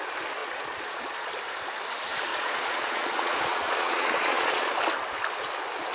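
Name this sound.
waves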